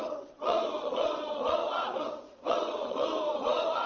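Zikr chanting by a group of men in unison, one short devotional phrase repeated about every two seconds with a brief break for breath between repetitions.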